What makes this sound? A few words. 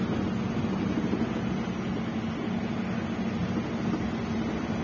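vehicle horn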